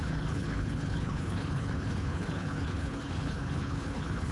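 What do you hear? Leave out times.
Steady background rumble with a constant low hum and no clear events.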